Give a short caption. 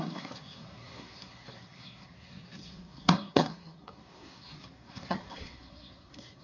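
Partly filled plastic drink bottle being flipped and landing on wooden deck boards.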